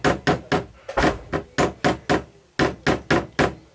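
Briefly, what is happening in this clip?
Small pin hammer tapping track pins through model railway track into cork.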